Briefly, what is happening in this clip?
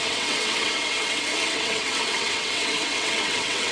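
Power metal-cutting saw running and cutting through steel bar stock clamped in its vise.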